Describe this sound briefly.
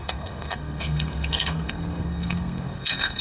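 Crawfish shells being cracked and peeled by hand: scattered small clicks and crackles.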